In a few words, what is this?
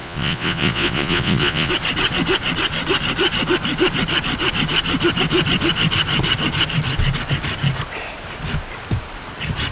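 sawing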